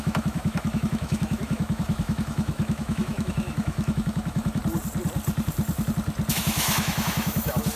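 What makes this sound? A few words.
engine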